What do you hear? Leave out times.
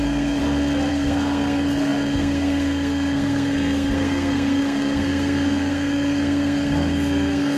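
Motorcycle engine running at steady cruising revs, heard from the riding bike itself with wind buffeting the camera microphone.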